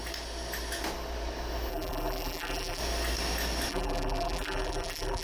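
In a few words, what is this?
laser welder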